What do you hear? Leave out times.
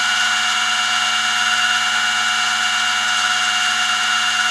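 Rollback tow truck's winch pulling a minivan up the flatbed, a steady mechanical whine.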